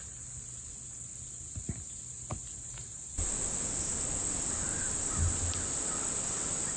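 Insects singing in one steady, high-pitched drone, with a few faint clicks; about halfway through, the background and the drone suddenly grow louder.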